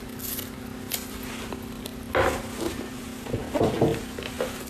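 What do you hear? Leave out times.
A few faint, scattered clicks and rustles of small objects being handled, over a steady low hum.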